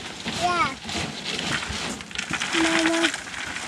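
Wood chips rustling and spilling as they are scooped by hand into a bucket, with short voiced sounds about a second in and again near the end.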